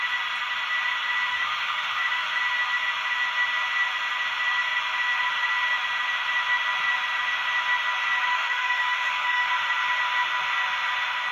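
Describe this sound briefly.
Sound decoder of a model DB class 118 electric locomotive playing its electric-locomotive running sound through the model's small speaker: a steady hiss with a steady high whine.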